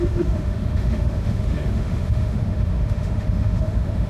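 Steady low rumble and hum of a ship's engine running under way while towing another vessel, with wind and sea noise over it.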